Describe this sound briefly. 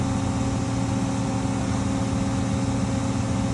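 Case 1570 tractor's diesel engine running at a steady, unchanging pitch under load as it pulls a five-bottom plow.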